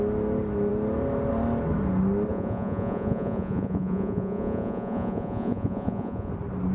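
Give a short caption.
BMW E36 320i's straight-six engine heard from inside the cabin, running at steady low revs.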